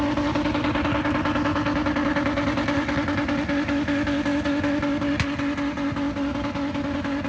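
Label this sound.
car engine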